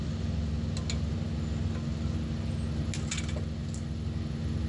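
Several light metallic clicks and clinks of hand tools during brake bleeding on a caliper, a pair about a second in and a cluster a little past the middle, over a steady low hum.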